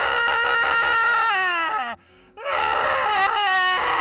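Young elephant seal calling with its mouth wide open: two long, loud cries, each held on a steady pitch and then falling away, with a short break about two seconds in.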